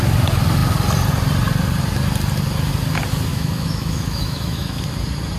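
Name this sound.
motorbike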